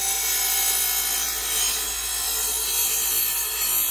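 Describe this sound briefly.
Porter-Cable bench grinder wheel grinding the edge of a steel lawn mower blade, a loud continuous rasping grind as the damaged, rounded-off edge is sharpened.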